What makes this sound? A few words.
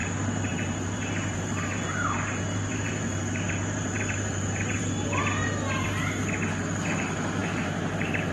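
insects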